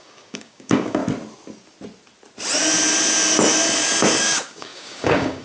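Cordless drill running steadily for about two seconds at a constant speed, drilling through a part-drilled hole in a workbench top through a drill guide. A few light knocks of the guide being placed come before it, and a single low thump follows as it stops.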